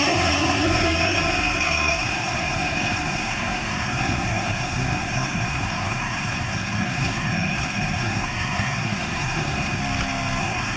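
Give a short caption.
Yamaha YZF-R6 inline-four engine pulling hard, heard from an onboard camera.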